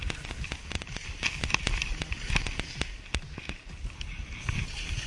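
Skis sliding and scraping over snow, with many sharp irregular clicks and knocks and a low rumble of wind on the camera's microphone.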